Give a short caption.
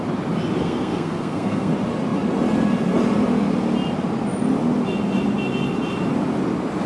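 Heavy city street traffic: a steady rush of passing cars, buses and trucks.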